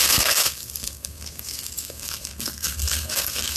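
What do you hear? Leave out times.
Plastic bubble wrap crinkling and crackling as it is unwrapped by hand.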